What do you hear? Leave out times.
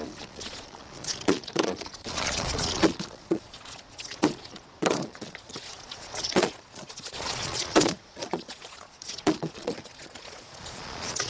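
Plastic drink bottles with liquid inside being flipped and landing or caught over and over.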